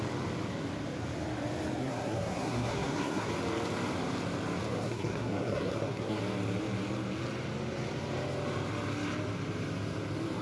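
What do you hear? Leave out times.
Several Bomber-class dirt-track stock car engines running at race speed around the oval, the sound swelling and easing as the pack comes by.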